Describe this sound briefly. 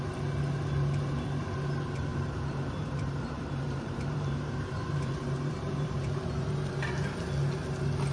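A steady, low machine hum, unchanging throughout, with a few faint light clicks over it.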